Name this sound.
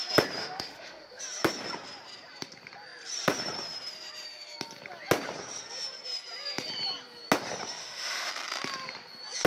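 fireworks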